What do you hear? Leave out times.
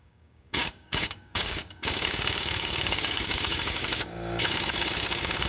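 A power tool spins an acorn lug nut down on a wheel-stud installer, pulling a new rear wheel stud into the hub flange: three short blips.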